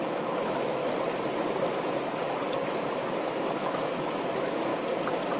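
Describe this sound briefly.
Shallow creek running fast down a narrow wooden-walled channel, a steady, even rush of water.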